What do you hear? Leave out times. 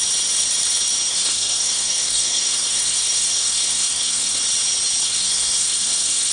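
Milling machine cutting a slot in a metal plate with an end mill, the sound sped up tenfold, which turns the cut into a steady high hiss with thin whining tones.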